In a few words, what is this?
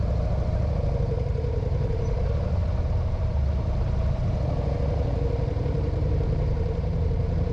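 motorcycle engine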